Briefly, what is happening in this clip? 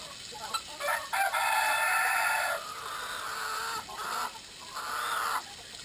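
Flock of Brahma chickens clucking steadily.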